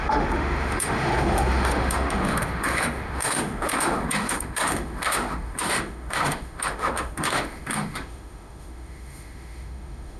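Metal clicking and clinking as a chrome winged radiator cap with a motometer is turned onto the radiator's filler neck: a run of sharp clicks, about two a second, that stops about eight seconds in.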